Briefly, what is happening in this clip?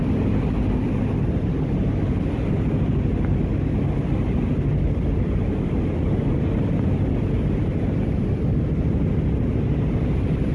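Steady wind rumble on the microphone and water rushing past the hull of a small motorboat underway, over the drone of its engine.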